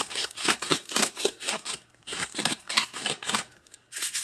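Hand-twisted pepper mill grinding black peppercorns: quick dry crunching rasps, about four a second, in three runs with short pauses, the last ending shortly before the end.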